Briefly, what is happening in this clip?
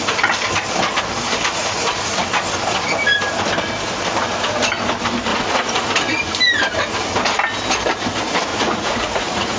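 Riding behind Peckett No.1438 steam locomotive: wheels rumbling and clattering over the rails, with steam hissing, frequent clanks and a few short high wheel squeals.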